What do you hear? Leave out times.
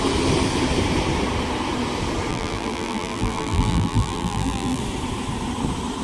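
TfL Rail Class 315 electric multiple unit running past the platform: steady rumble of wheels on the rails and running gear.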